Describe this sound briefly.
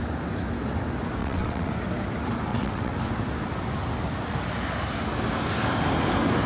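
Steady city road traffic.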